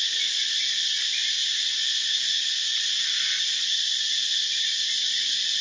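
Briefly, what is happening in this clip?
Cicadas calling in chorus: a loud, steady, high-pitched drone that does not let up.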